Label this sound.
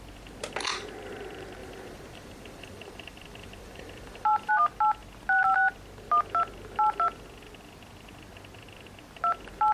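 phone keypad tones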